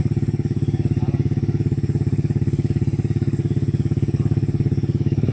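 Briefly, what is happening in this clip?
Motorcycle engine running at a steady speed.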